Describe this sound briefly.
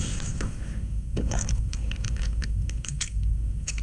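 Plastic LEGO pieces clicking as they are handled and pressed together.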